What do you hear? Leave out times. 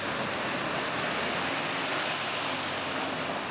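Cars driving slowly past, including classic woodie station wagons, with engines running and tyre noise.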